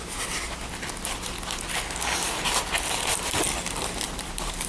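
Clear plastic film on a rolled diamond-painting canvas crinkling as hands unroll and handle it: faint, irregular small crackles, busiest from about two to three and a half seconds in.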